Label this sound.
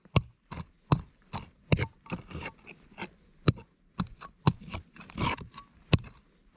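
mattock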